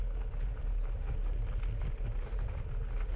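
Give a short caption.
Wind buffeting the microphone in a steady low rumble while cycling, over the noise of bicycle tyres rolling on a gravel track.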